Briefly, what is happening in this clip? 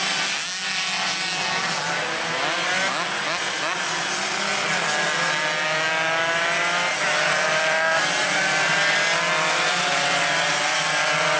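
Several Yamaha RX King two-stroke single-cylinder race motorcycles at high revs, their pitch climbing again and again through gear changes as they race past together.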